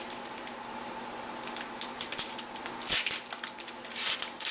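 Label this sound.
card wrapper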